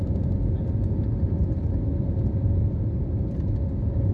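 Steady low drone of a jet airliner's engines and airflow heard inside the cabin during the climb after take-off, with a faint steady hum above the rumble.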